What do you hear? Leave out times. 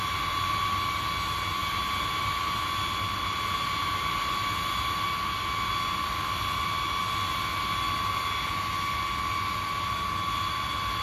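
Boeing B-52's eight turbofan engines running steadily on the ground, a high whine over a continuous rush that holds level throughout.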